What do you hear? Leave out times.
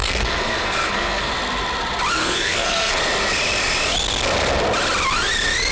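Electric motor of an Arrma Big Rock V3 RC monster truck, heard up close from a camera mounted on the truck: a high whine that rises in pitch several times as the truck accelerates, over a steady rush of tyres rolling on pavement.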